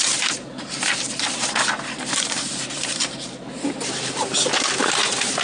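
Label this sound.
paper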